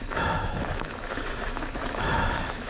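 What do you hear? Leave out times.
Commencal Meta HT AM hardtail mountain bike rolling along a dirt trail: tyres crunching over gravel and leaves, with frequent small knocks and rattles from the bike.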